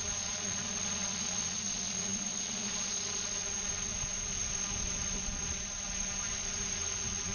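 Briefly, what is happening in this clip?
E-flite Blade mCPX micro RC helicopter in flight, heard from its onboard camera: a steady high-pitched whine from its HP05 brushless main motor along with rotor noise. The lower tones shift up and down as the throttle changes.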